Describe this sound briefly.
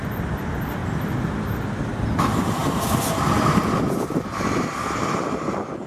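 Tatra T6A5 tram passing close by.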